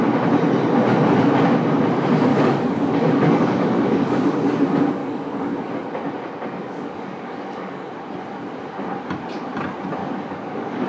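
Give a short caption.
JR East E231-series commuter EMU running, heard from inside its motor car: a steady hum from the running gear and wheels clicking over rail joints.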